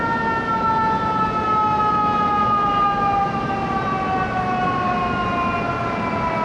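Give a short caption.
Fire engine's mechanical siren winding down: one long wail, with several overtones, that slowly and steadily falls in pitch after a quick wind-up.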